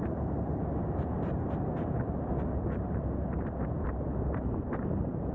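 Steady wind rush on an outside-mounted camera microphone with road and tyre noise from a 2022 Subaru WRX driving at a steady speed. Short sharp clicks come through it every so often.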